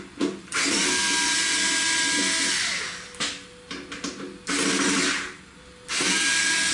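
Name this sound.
electric screwdriver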